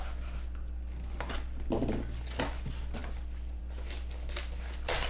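Cardboard box of 2012 Panini Playbook Football trading cards being opened by hand and its packs handled: a few scattered soft knocks and rustles over a steady low hum.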